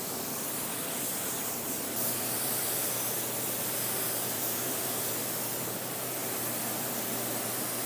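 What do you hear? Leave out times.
Spray gun hissing steadily as compressed air atomises the first coat of base coat, with a faint steady hum from the inflatable booth's blower fan underneath.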